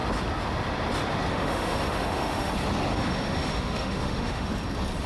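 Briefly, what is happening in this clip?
Freight train of covered hopper cars rolling past close by: steady wheel-on-rail rumble with repeated clicks of wheels passing over rail joints.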